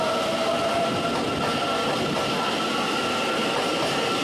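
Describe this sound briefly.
Taiwan Railway EMU800 commuter electric multiple unit pulling out of the station, its wheels rolling on the rails with a loud, steady rushing noise.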